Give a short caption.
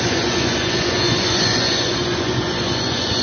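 Heavy diesel truck engines of concrete mixer and concrete pump trucks running steadily, with a broad hiss over them.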